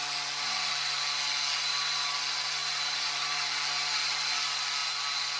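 Angle grinder with a flap disc running steadily against the weld on a stainless steel pipe leg, grinding the weld clean with a constant motor whine and abrasive hiss.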